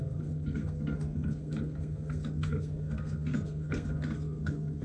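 Screwdriver turning the grip screw of a single-action revolver, giving small irregular clicks and ticks a few times a second as the grips are snugged down, over a steady low hum.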